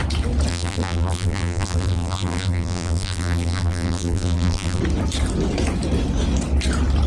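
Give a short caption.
Close-up eating sounds of two people chewing and biting into bhature (puffy fried bread) with chickpea curry: soft wet chewing with many small, irregular mouth clicks and smacks.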